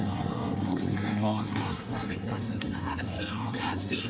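A motor vehicle engine running close by: a loud, steady low hum that eases a little about halfway through, with men's voices talking over it.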